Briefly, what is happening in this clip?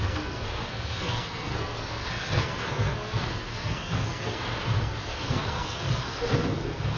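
Several electric short course RC trucks racing on an indoor carpet track, their motors whining up and down with throttle over a steady rumble of tyres and running gear.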